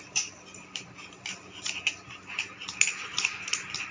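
Silk embroidery thread being wound by hand around a piece of cardboard: a run of short, irregular scratchy rasps, several a second, as the thread drags over the card.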